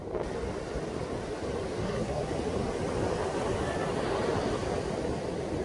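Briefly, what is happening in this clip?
Rough surf breaking and washing up a sandy beach in a strong wind, with the wind buffeting the microphone.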